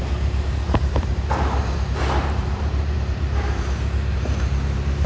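Steady low machine hum with a faint background of noise, broken by a short knock about half a second in.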